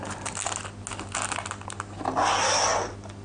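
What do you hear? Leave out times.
Packaging crinkling and rubbing as model-kit parts are unpacked by hand.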